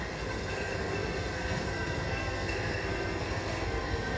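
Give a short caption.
BNSF GP39 diesel locomotive passing at slow speed, its engine running with a steady low rumble while its air horn sounds.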